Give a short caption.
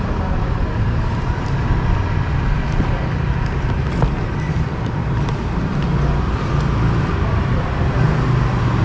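Street traffic.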